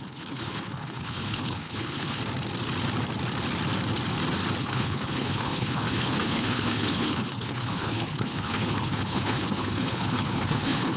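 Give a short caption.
Multi-engine Modified-class pulling tractor running hard under load against the sled, its high, steady engine note wavering slightly.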